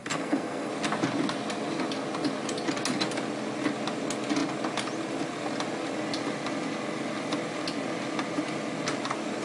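Samsung CLP-315 colour laser printer's mechanism starting up suddenly about a third of a second in and running steadily, a motor hum with many sharp clicks and ticks scattered through it.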